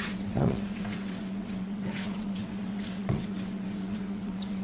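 Silicone spatula stirring and scraping chopped broccoli, carrot and onion around a nonstick frying pan, with two knocks, one just over half a second in and one past three seconds. A steady low hum runs underneath.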